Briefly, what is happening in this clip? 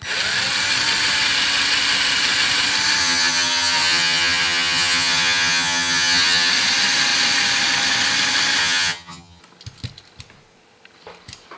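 Cordless drill drilling out the rivet on the baseplate of a die-cast Corgi toy car. After a short burst.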